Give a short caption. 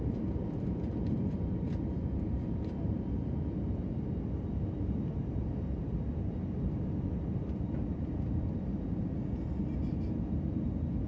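Cabin noise of an Airbus A321neo's Pratt & Whitney PW1100G geared turbofan engines at takeoff thrust, a loud steady low rumble heard from a window seat over the wing through the takeoff roll, liftoff and initial climb.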